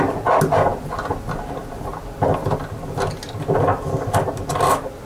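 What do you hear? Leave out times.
Plastic gimbal housing being unscrewed with a precision screwdriver and pried apart by hand: irregular clicks, scrapes and rubbing, the body scratching on the desk.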